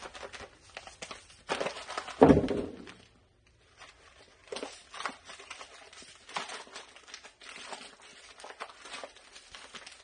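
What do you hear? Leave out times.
Bag of Feather Finish cement skim-coat crinkling and rustling as the dry powder is shaken out into a steel mud pan.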